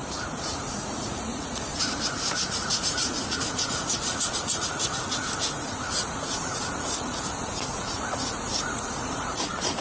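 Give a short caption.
A charred stick rubbed along the edge of a red oak bow stave to mark it with charcoal: faint scratching with many small ticks.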